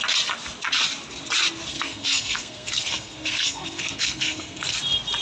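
Footsteps scuffing on a gritty, sandy street, a short crisp scrape about twice a second, at a walking pace. Faint voices underneath.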